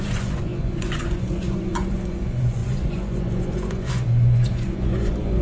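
Hand rubbing salt into whole raw fish in a stainless steel baking tray: faint wet squishing with a few light clicks, over a steady low hum.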